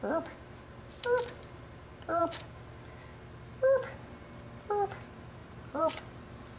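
A household pet giving short, repeated whining cries, about one a second, each rising and falling in pitch. A rustle of a paper sugar bag comes near the end.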